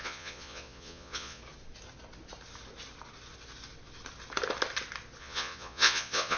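Paper pouch of instant pudding mix crinkling as it is shaken and squeezed to empty the powder into a mixing bowl, a run of small crackles that grows busier about four seconds in and again near the end.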